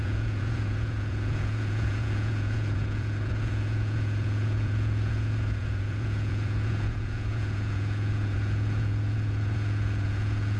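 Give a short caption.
Steady drone of vehicle engine and road noise at an even cruising speed on a highway, with a strong low hum and no change in pace.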